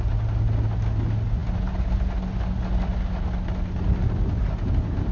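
Low, dark rumbling drone of a film soundtrack, with a deep held tone that steps up to a higher held tone about one and a half seconds in and fades out a couple of seconds later.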